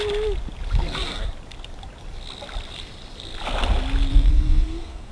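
Water sloshing and splashing in a natural hot spring pool as bathers move in it, with wind buffeting the microphone, loudest about three and a half to four and a half seconds in. A short low hum sounds near the start and another about three and a half seconds in.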